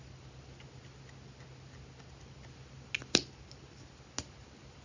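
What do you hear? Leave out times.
Sparse light clicks and taps from small glass nail-polish bottles being picked up, opened and handled, over near silence and a faint steady low hum.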